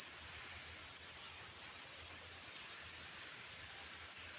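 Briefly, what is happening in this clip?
Insect chorus, a steady high-pitched drone with no break or change.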